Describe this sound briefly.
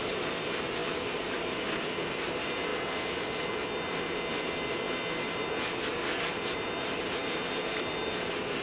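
Hand-held abrasive sanding the inside of a spalted beech bowl as it spins on a wood lathe: a steady rushing rasp of abrasive on wood over the lathe's running.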